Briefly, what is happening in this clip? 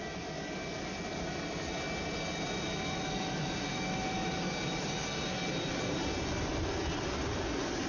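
Boeing 737 jet engines heard from inside the cabin, a steady engine noise with a high whine that grows gradually louder as the airliner powers up for its take-off roll.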